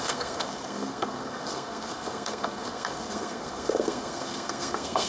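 Light clicks and knocks of small pine pieces being set down and pressed together on a sheet of glass: scattered single taps, a quick little cluster about three and a half seconds in, and the sharpest tap near the end.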